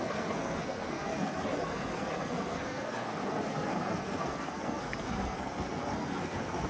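Shallow river rapids rushing and splashing over rocks close by: a steady rush of water.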